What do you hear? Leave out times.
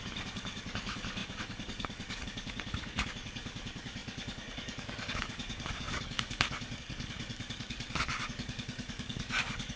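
Small engine of a homemade 2x2 mini bike running steadily, with its front-wheel chain drive turning and giving off irregular metallic rattles and clicks.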